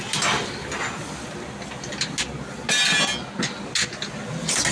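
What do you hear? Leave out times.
Scattered clicks and knocks of tools and metal being handled.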